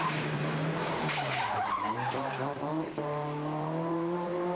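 Peugeot rally car running hard through a tight bend: engine off the throttle and dipping in pitch, with tyre scrub on the tarmac, then the engine revving up steadily as it accelerates away from about three seconds in.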